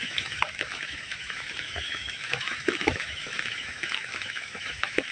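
Steady rain hissing, with scattered drips and taps of water striking surfaces.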